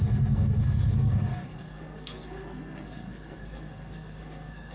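A loud low rumble that stops abruptly about one and a half seconds in. After it, faint eating sounds: hands working food on steel plates, with a small click.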